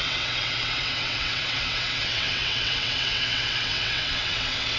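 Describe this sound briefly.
Small 3D printer cooling fans running steadily, blowing air through a dual part-cooling duct: an even hiss of air with a thin high whine.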